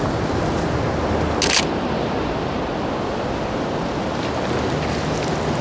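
A single DSLR camera shutter release, a sharp quick double click (mirror and shutter), about one and a half seconds in. It sits over a steady soft hiss of outdoor ambience.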